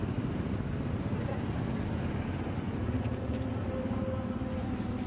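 Busy street ambience: a steady wash of road traffic noise with indistinct voices in the background.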